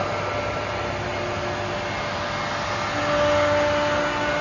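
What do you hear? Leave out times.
YETI SmartBench CNC router cutting a sheet, its router spindle whining with a steady hum of the dust-extraction vacuum running alongside.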